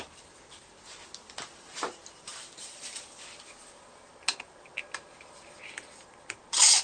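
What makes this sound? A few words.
aerosol spray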